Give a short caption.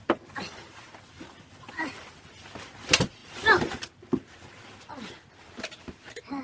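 A person moving about roughly while pulling on a hooded jacket, with short wordless vocal sounds and scattered sharp knocks and thumps.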